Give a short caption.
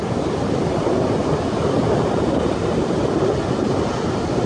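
Heavy surf breaking on a beach, heard as a steady rushing roar, with wind buffeting the microphone.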